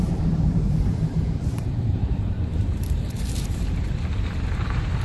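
Car driving slowly, heard from inside the cabin: a steady low rumble of engine and tyres.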